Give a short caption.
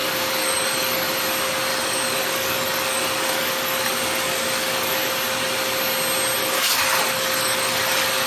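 Household vacuum cleaner running steadily with a high whine.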